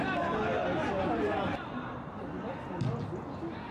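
Men's voices calling out across an outdoor football pitch, loudest in the first couple of seconds, then quieter, with a single sharp thump about three seconds in.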